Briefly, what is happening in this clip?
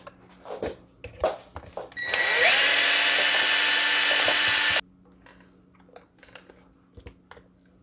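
Handheld mini vacuum running against a hair dryer's intake.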